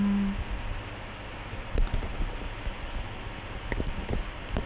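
A brief hummed note from a person, then scattered sharp clicks of computer keys and buttons: one louder click about two seconds in and a quicker run of clicks near the end.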